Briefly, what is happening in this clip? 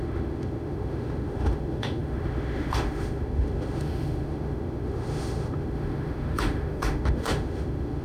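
Plastic building-block parts clicking as Technic-style pins and beams are pressed together by hand: a few scattered sharp clicks.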